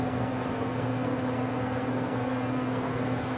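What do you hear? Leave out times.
Steady electrical hum of a running MIG welder, its transformer and cooling fan idling.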